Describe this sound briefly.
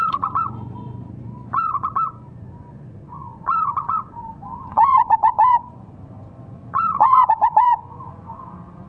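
Zebra dove (perkutut) of the mega mendung colour type singing.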